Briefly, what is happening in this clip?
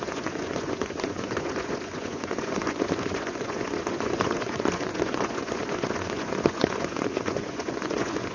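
Steady rain falling: an even hiss of rain with many separate drops ticking throughout.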